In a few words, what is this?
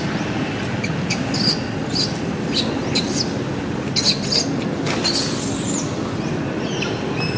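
animal calls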